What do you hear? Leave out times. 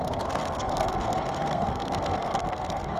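Mountain bike rolling along a rough dirt forest trail, picked up by a camera mounted on the bike.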